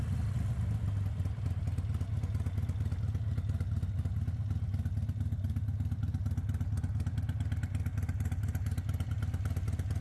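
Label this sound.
motorcycle engine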